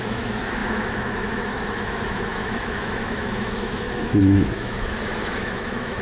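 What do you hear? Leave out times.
Steady buzzing of a honey bee colony around an open hive box, an even hum.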